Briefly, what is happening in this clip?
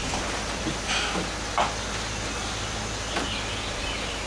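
Hands pushing and knocking on a plastic aftermarket grille to seat its clips in a Chevy Trailblazer's header panel, where the clips on that side resist going in. A few light clicks.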